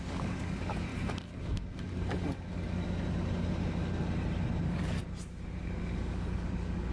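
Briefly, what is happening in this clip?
Steady low hum inside a car cabin, overlaid by scattered clicks, knocks and rustles from a handheld camera moving over the seats.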